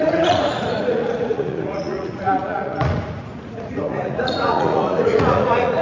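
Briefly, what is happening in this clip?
Basketball bouncing on a wooden gym court during play, with players' indistinct voices and calls. Everything echoes in a large gymnasium.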